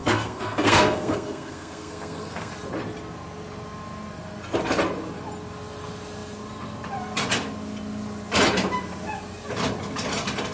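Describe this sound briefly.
Hitachi Zaxis 200-1 hydraulic excavator digging soil: the diesel engine runs steadily under load, with a dozen or so loud, irregularly spaced scrapes and clunks as the bucket cuts into and dumps earth.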